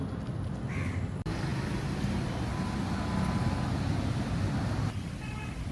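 Steady low rumble of road traffic, with a short pitched tone near the end.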